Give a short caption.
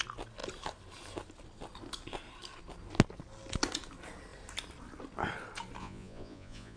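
Raw lemon pieces being bitten and chewed close to the microphone: many short wet clicks and crunches, scattered irregularly.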